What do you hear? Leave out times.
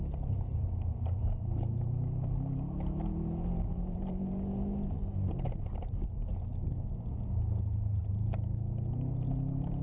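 Subaru WRX STI's turbocharged flat-four engine heard from inside the cabin, driven hard.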